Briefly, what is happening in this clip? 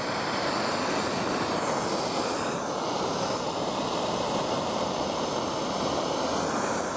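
Handheld gas torch flame burning with a steady rush, heating a steel fuel tank so that solder will flow over small patches covering pinhole leaks.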